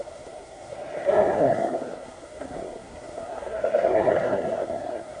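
Muffled underwater rushing of wave surge over a shallow seabed, heard through an underwater camera's housing, swelling and fading twice about two and a half seconds apart.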